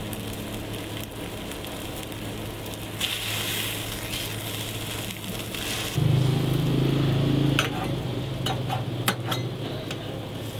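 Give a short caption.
Longganisa burger patties frying on a flat-top steel griddle: a continuous sizzle with frequent sharp pops and crackles.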